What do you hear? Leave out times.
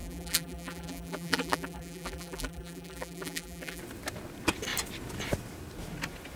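Irregular light clicks and metallic knocks from handling a Yamaha RX-495 receiver's sheet-metal chassis and a screwdriver during reassembly.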